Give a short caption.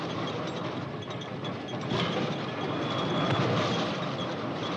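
Construction-site machinery running, such as a pile-drilling rig and its cable winch: a continuous mechanical clatter with scattered sharp metal clanks and short high squeals.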